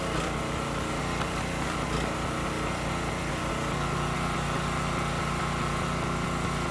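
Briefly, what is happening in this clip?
Small gas engine of a hydraulic log splitter running steadily.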